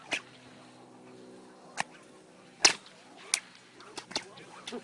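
Whips cracking: sharp single cracks spaced a second or so apart, the loudest about three seconds in, then a quicker run of fainter cracks near the end.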